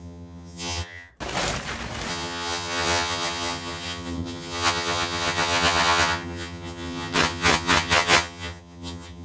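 Bagged compost pouring out of a plastic sack onto a soil heap on a plastic tarp: a steady rustling hiss for several seconds, then a quick run of about half a dozen sharp crackles near the end.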